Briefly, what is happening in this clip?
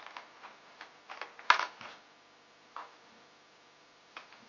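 Hands handling a plastic Nerf blaster: scattered clicks, taps and rustles of the plastic shell and parts.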